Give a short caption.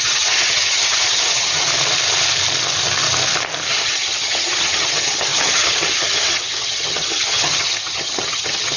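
Pieces of beef lung deep-frying in hot oil in a wok.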